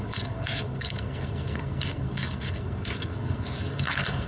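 Tarot cards being shuffled by hand: a string of light, irregular card snaps and slides, with a denser flurry about four seconds in.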